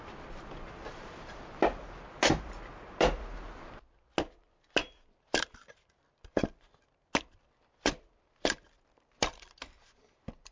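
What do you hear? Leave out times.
Small hatchet splitting kindling on a wooden chopping block.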